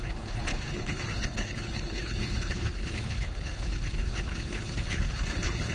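Wind rushing over the microphone of a camera on a motorcycle riding at highway speed, a loud, low rush with irregular pops of buffeting and the motorcycle's engine running underneath.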